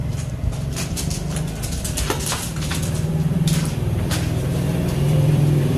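A steady low rumble or hum whose pitch shifts about five seconds in, with scattered light clicks and knocks over it.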